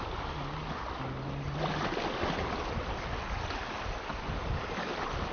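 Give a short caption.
Sea washing against a rocky shore with wind buffeting the microphone: a steady rushing hiss and low rumble.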